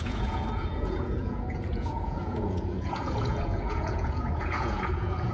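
Water sloshing and splashing in a small pool as young Rottweiler puppies paddle around a person.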